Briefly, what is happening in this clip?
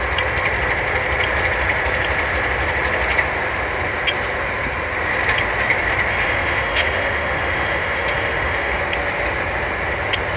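Diesel-electric switching locomotive moving slowly, its engine giving a steady low rumble with a faint steady whine and scattered clicks.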